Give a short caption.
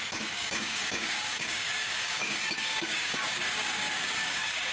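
Hand tools working on metal engine parts.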